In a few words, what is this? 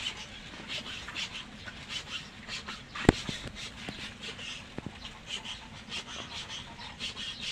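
ambience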